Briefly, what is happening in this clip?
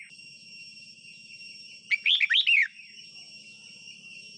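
Red-whiskered bulbul singing: a few short chirps.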